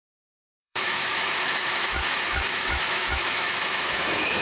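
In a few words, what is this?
noise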